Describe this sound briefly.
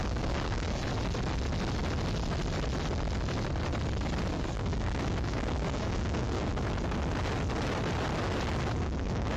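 Wind buffeting the microphone on a moving motorcycle, loud and steady, with the motorcycle engine running under it.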